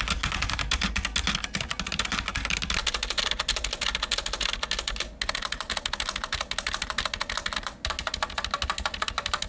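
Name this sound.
mechanical keyboard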